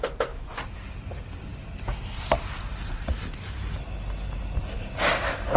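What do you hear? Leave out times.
Kitchen handling sounds: a wooden rolling pin rolling and rubbing over soft dough on a wooden table, a sharp knock.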